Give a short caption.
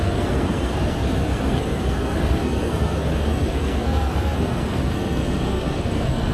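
Steady low mechanical rumble of running escalator and cable car station machinery, with a few faint clicks.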